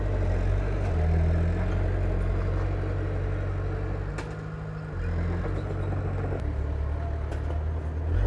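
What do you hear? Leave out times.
Komatsu bulldozer's diesel engine working under load as it pushes soil.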